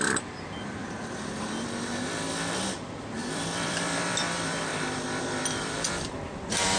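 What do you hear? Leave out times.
Pneumatic carving hammer chiselling stone. It runs as a steady buzzing chatter.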